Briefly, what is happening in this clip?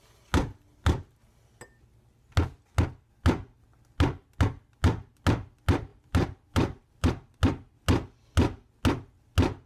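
Stick blender in a crock pot of very thick hot-process soap paste.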